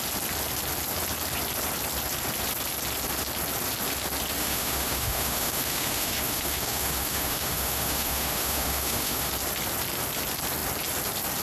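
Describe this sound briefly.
Heavy rain falling, a dense steady hiss of countless drops.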